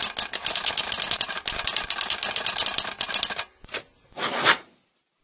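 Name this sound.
typewriter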